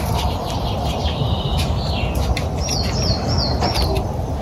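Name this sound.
bird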